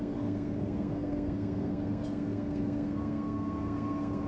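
Inside the cabin of a Scania K230UB Euro V single-deck bus under way: the Scania DC9 diesel engine and ZF Ecomat automatic transmission running with road rumble and a steady hum. A faint higher whine joins about three seconds in.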